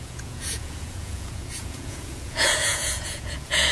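A baby's two breathy gasps or huffs: a longer one about two and a half seconds in and a short one near the end, over a low steady hum.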